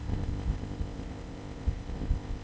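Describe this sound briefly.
A steady low hum runs under the recording, with faint, irregular clicks scattered through it.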